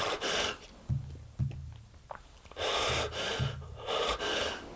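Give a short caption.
A man breathing hard in loud, ragged gasps through an open mouth.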